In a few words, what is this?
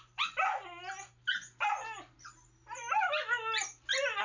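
dog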